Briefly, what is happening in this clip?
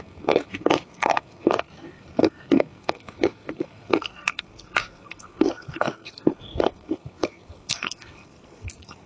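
Slate pencils being bitten and chewed right at a lapel microphone.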